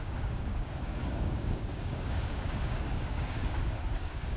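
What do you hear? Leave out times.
Baltic Sea waves washing and splashing against a breakwater of big stone blocks.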